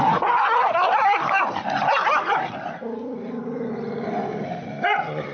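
Two dogs growling and barking at each other in a confrontation, loud and agitated for about three seconds, then a lower, steadier growl with one more sharp bark near the end.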